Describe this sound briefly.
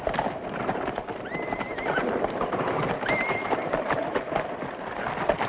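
Horses' hooves clattering, growing louder as riders approach.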